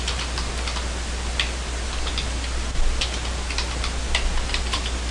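Computer keyboard typing: irregular, scattered key clicks as a line of text is typed, over a steady hiss and low hum.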